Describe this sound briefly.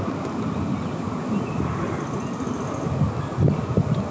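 Outdoor ambience: a low rumble of wind on the microphone.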